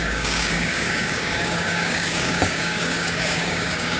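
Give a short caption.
Steady hiss of dry fallen leaves rustling and skittering across a concrete driveway in the wind.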